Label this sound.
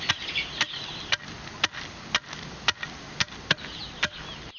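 mortar and pestle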